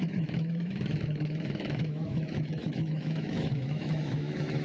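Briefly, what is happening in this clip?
Four-stroke underbone drag-bike engines.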